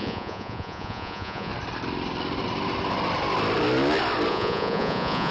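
Enduro motorcycle engine accelerating across the lot, its pitch climbing twice as it revs and gets louder, over a steady hum of other engines running. The engine sound cuts off suddenly near the end.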